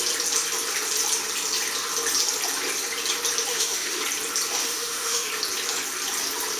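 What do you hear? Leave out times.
Tap water from a chrome mixer faucet running in a thin stream into a ceramic washbasin and down its open drain: a steady, even hiss.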